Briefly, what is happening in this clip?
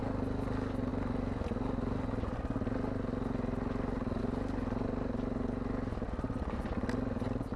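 Yamaha Ténéré adventure motorcycle engine running at low, fairly steady revs as it climbs an off-road trail, with stones crunching and crackling under the tyres.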